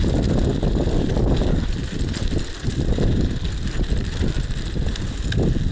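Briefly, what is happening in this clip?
A bicycle riding over a bumpy packed-snow road, heard from a handlebar-mounted camera.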